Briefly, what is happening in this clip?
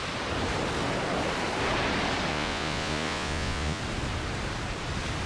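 Ocean surf breaking and washing against a rocky shoreline, a steady rushing roar with wind buffeting the microphone.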